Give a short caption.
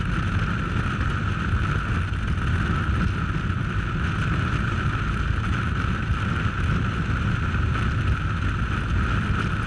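A motorcycle running at steady cruising speed, heard through an action camera's microphone as a loud, unbroken rush of wind noise over the engine and road noise.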